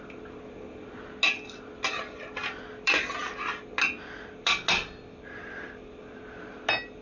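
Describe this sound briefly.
Stainless steel cookware clinking.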